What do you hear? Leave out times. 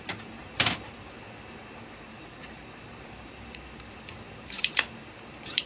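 Scattered small clicks and taps of tools against a USB port and its small circuit board during desoldering.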